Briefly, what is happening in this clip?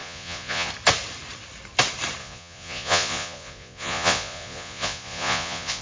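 Brush being cut by hand.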